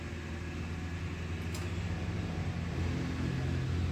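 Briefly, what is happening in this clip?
A steady low mechanical hum of running machinery, slowly getting a little louder, with two faint clicks.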